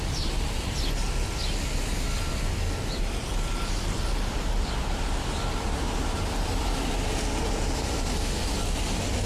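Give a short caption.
Rainy city street ambience: a steady rumble and hiss of traffic on wet roads.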